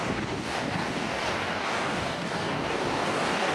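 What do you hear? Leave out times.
Choppy lake waves washing and breaking against rocks, with wind buffeting the microphone: a steady rush with no separate crashes standing out.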